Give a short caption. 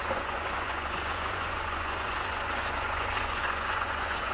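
Mitsubishi Pajero V60's 3.2 DID turbodiesel running steadily under the rushing noise of a tyre rolling over grass and gravel, heard close to the wheel, with scattered ticks of grit and stones.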